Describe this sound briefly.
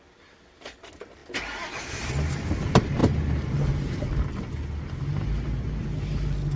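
Car engine being started: a few clicks.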